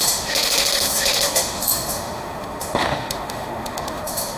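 Airsoft electric rifle firing three quick full-auto bursts of rapid clicks in the first second and a half, then a single sharp crack about three seconds in.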